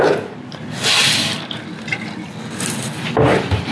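Cloth rag rubbing a shellac finish onto a bare wooden board, with the finish squirted from a plastic dispensing bottle. A short hiss comes about a second in and a soft knock just before the end.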